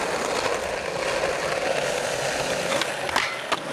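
Skateboard wheels rolling over rough asphalt, a steady gritty rumble, with a few sharp wooden clacks from the board about three seconds in.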